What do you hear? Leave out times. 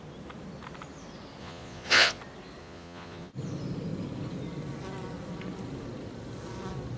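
Flying insects buzzing, a steady low hum that breaks off and resumes abruptly a few times.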